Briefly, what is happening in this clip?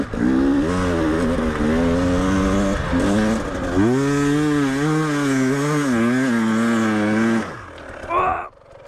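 KTM 300 two-stroke enduro bike's engine revving hard under load on a steep sand hill climb.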